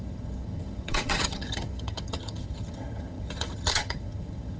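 A few sharp clicks and taps from a small metal MiniDisc player mechanism being handled and turned over in the hands: two close together about a second in, and two more just before four seconds.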